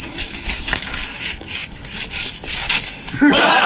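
Wooden geta clogs clacking on a wooden floor: an irregular run of sharp clicks from several feet. About three and a half seconds in, a group of men bursts out laughing.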